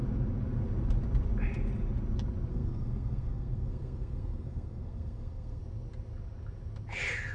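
Low road and engine rumble heard from inside a moving car's cabin, fading as the car slows. Near the end there is a brief squeal falling in pitch.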